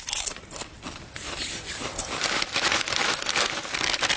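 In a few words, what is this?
eating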